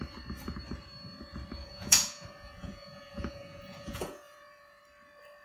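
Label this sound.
adjustable bed motor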